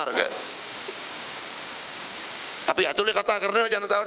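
A man speaking into a microphone in Sinhala, who stops for about two and a half seconds, leaving only a steady hiss, then speaks again.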